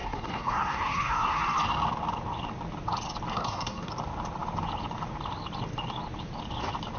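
Espresso machine steam wand frothing milk in a mug: a steady hiss with rough sputtering, loudest about a second or two in.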